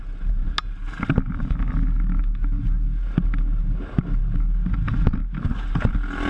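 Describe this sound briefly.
PGO off-road buggy's engine running under changing throttle while driving over a rough track, with the chassis jolting and rattling over bumps.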